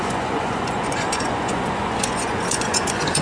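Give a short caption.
A climber moving up granite.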